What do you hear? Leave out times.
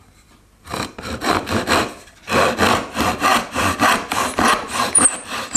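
Hand backsaw cutting through small pieces of wood in several runs of quick, even push-pull strokes, with short pauses between the runs.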